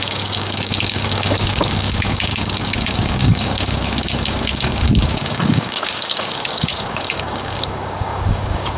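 Water pouring in a steady stream from a brass hose bibb on a 55-gallon plastic drum and splattering as it lands, starting just after the tap is opened and dying down near the end. There is one low thump about four and a half seconds in.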